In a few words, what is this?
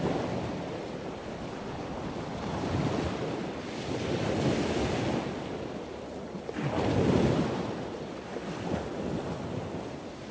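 ocean waves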